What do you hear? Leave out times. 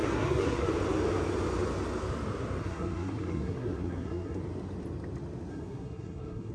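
Ford Ranger Raptor pickup driving along a sandy bush track.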